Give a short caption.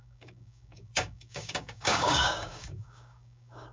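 Ratcheting pipe cutter being squeezed through a CPVC water pipe.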